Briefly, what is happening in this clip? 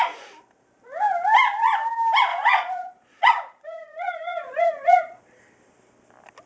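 Two miniature schnauzers howling in several wavering bouts broken by short yelps, with the howls warbling up and down in pitch.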